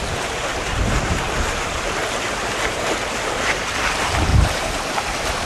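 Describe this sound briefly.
Wind buffeting the camera microphone.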